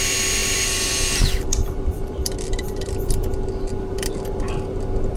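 Bridgeport milling machine's spindle running faintly with a thin high whine, which cuts off about a second in. Then faint scattered clicks and taps as the drill chuck is handled.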